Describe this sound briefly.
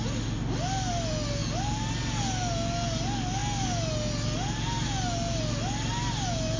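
Air-powered hand tool whining against the rim of a BMW alloy wheel during rim repair.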